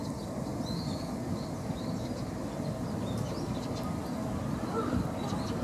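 Outdoor ambience: a steady murmur of distant voices, with small birds chirping faintly now and then.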